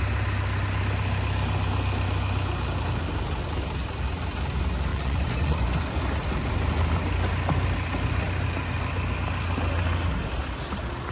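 An engine running steadily with a low hum, easing off a little about ten seconds in.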